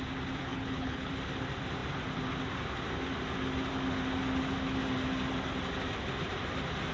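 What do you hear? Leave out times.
John Deere self-propelled forage harvester working under load, chopping maize and blowing the chopped crop into a silage trailer, with a Claas tractor running alongside. A loud, steady machine drone with a constant hum.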